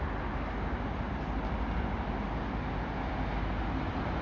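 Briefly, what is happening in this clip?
A steady, distant roar of engines across an airfield, with no clear pitch and no separate events.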